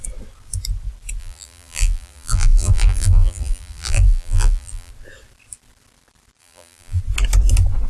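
Typing on a computer keyboard: runs of key clicks with low thuds, broken by a pause of about two seconds before a last run near the end.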